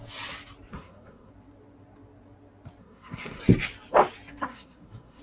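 Pages of a large hardcover book being handled: a soft paper rustle at the start, then a cluster of brief sharp rustles and scrapes a little past the middle.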